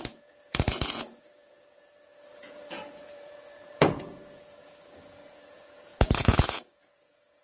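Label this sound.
MIG welder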